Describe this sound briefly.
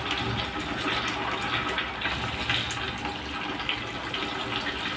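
Tofu deep-frying in hot oil in an electric nonstick pan: steady sizzling and bubbling, with a couple of knocks from the tongs turning the pieces.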